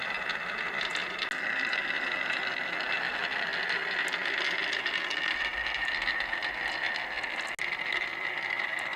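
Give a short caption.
Several marbles rolling down the winding grooves of a wooden marble track, a steady rolling rumble.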